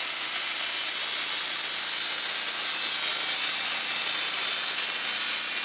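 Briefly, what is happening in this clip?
Wood-Mizer LT15 band sawmill cutting through a maple log: the engine runs under load while the band blade hisses steadily through the wood.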